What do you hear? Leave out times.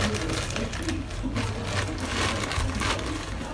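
Plastic courier mailer pouch crinkling and rustling in irregular crackles as it is handled and pulled open.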